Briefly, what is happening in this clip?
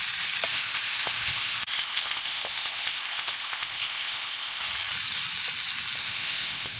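Snake meat and vegetables sizzling hard in a steel wok while a wooden spatula stirs them, with scattered light clicks over the steady frying hiss.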